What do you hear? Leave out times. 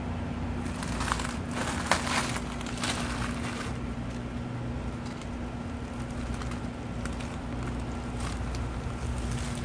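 Dry leaves crackling and gravel shifting under a snake's body as it slides down a wall and crawls across them, in scattered clusters of small rustles and clicks.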